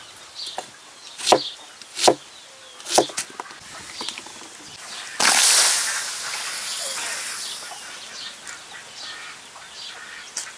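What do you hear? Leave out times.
A large knife chopping chilies and onion on a wooden cutting board.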